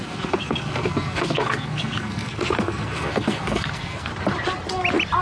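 Ducklings dabbling at a plastic water and feed dish: a quick irregular run of bill taps and clicks on the plastic with small water splashes, and a few short high peeps near the end.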